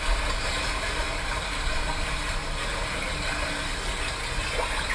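Steady wash of a recorded ocean-waves sound, an even hiss with no breaks.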